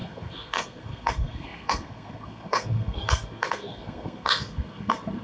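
Silicone pop it fidget toy, its bubbles pushed through one at a time by a finger. It gives about nine sharp popping clicks at an uneven pace of one or two a second.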